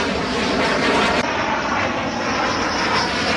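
Dassault Rafale fighter jet's twin Snecma M88 turbofan engines, a loud, steady jet noise as the aircraft flies overhead.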